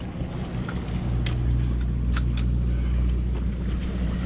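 A sportfishing boat's engine running with a steady low drone, with scattered short clicks and knocks from the deck.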